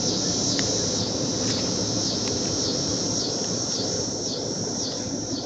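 Cicada calling: a loud, unbroken buzz that pulses in a rhythm, quickening from about two pulses a second to about three.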